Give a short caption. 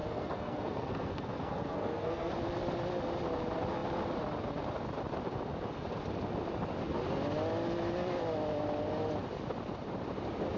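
Tuned Can-Am Maverick X3 DS side-by-side's turbocharged three-cylinder engine, heard from the cockpit through a Yoshimura exhaust with the catalytic converter deleted and a modified tri-pipe tip, while the vehicle drives. The engine note rises and falls several times with the throttle, over steady tyre and wind noise.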